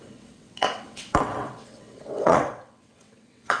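A plastic measuring cup knocking against a glass mixing bowl as flour is tapped out of it: four separate knocks and clinks about a second apart, the loudest a longer rattle just past the middle.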